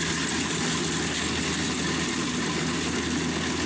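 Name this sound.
combine harvester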